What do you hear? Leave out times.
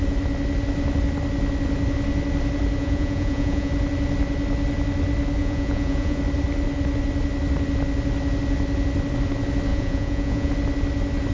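Steady drone of a MyTwinDream FPV plane's electric motors and propellers heard from on board, one unchanging hum.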